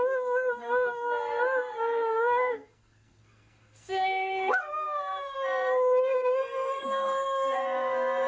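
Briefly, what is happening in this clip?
An Australian shepherd–border collie cross dog howling in long, wavering howls, with a person singing lower held notes along with him.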